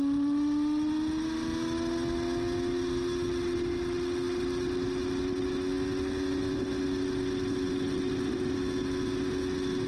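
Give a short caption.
Yamaha R6's inline-four engine running hard at high revs.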